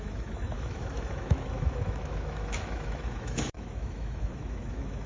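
Steady low rumble of idling vehicles, broken by a few short knocks and clicks. The sharpest knock comes about one and a half seconds in.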